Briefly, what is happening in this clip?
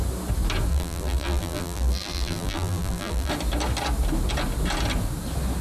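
Irregular metallic clicks and clinks as a suspension bolt, washers and nut are fitted by hand through a lower control arm mount.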